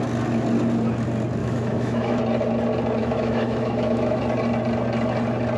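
Motor-driven sugarcane juice mill running with a steady hum, its rollers crushing sugarcane stalks fed in by hand.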